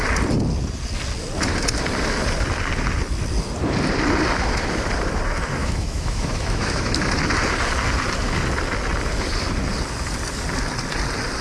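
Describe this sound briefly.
Wind rushing over a GoPro microphone on a mountain bike speeding down a dirt jump trail, with the tyres rolling over packed dirt and gravel in a loud, steady rumble that thins out briefly several times.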